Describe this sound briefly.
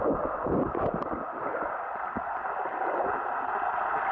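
Muffled underwater noise picked up by a camera submerged in a swimming pool: a steady hiss.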